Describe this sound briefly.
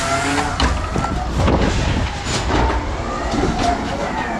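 Electric pallet truck driving a loaded pallet: its motor whines, rising and falling in pitch as it speeds up and slows, with knocks and clatter from the wheels and pallet on the trailer floor.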